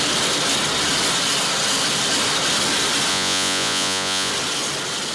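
Self-propelled harvester mowing lemon balm: the steady mechanical running of the machine and its turning reel and auger, fading away near the end.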